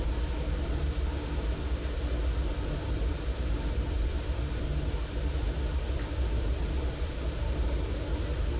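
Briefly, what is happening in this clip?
A steady low outdoor rumble with a faint hum above it. It runs on unbroken, with no distinct events.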